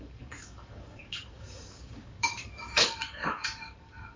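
Metal spoons clinking and scraping against ceramic bowls during a meal: a scatter of short sharp clinks, a few with a brief ring, the loudest about two and a half seconds in.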